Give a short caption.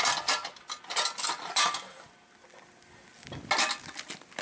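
Metal clinking and scraping as a boat hoist's telescoping leg is shifted inside its column and a pin is worked toward the lined-up holes. The clinks and knocks come in several separate flurries.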